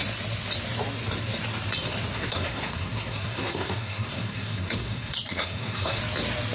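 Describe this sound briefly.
Food frying in hot cooking oil in a pan, sizzling steadily.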